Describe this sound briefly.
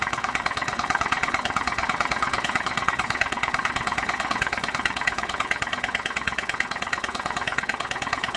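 A PMR 1B1 1880s-pattern steam drilling engine, a 1-inch bore double-acting horizontal model steam engine, running steadily at speed. Its exhaust gives a fast, even beat of puffs, vented straight into an open catch can rather than returned to the boiler.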